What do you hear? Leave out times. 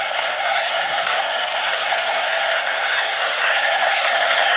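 Lego Duplo battery-powered toy train running along plastic Duplo track: a steady whir of its small motor and gears with a light plastic rattle of wheels on the rails.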